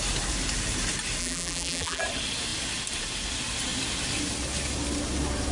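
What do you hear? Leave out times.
Egg, sausages, ham and a meat patty sizzling steadily on a hot flat-top griddle, with sharp clicks of metal tongs and scissors working the food.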